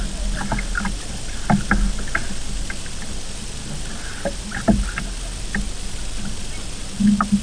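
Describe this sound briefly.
Water lapping against the hull of a small sailing dinghy, with frequent sharp knocks and clatter from the boat and its gear being handled.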